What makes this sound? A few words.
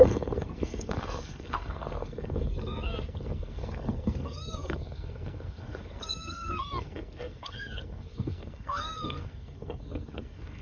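kitten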